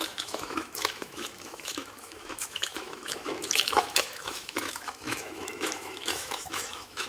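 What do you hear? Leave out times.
Close-up eating sounds: people biting and chewing crispy fried chicken drumsticks, with dense, irregular crunches and wet mouth sounds.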